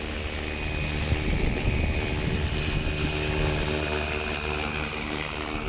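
FW450 450-size electric RC helicopter hovering low over the ground: its rotors make a steady drone, with a steady high whine above it.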